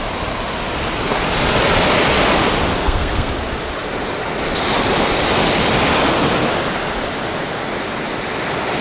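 Sea surf washing onto the shore, the rush of water swelling and easing three times, with wind buffeting the microphone.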